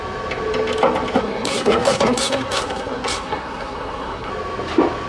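Hand tool fastening the bolts of a new automatic-transmission filter on an Aisin 09D valve body: a rapid run of clicks in the middle, with a single click before it and a knock near the end, over a faint steady hum.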